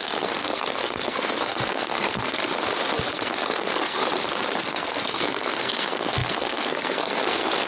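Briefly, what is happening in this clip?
Heavy rain falling steadily: an even, unbroken hiss and patter of drops.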